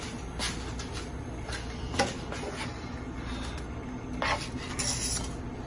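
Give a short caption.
A few light clinks and scrapes of a nonstick frying pan, a utensil and a ceramic plate as a crepe is lifted out of the pan and laid on the plate.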